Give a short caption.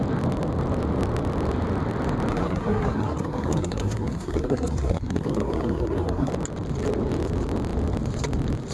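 Car driving on a highway, heard from inside the cabin.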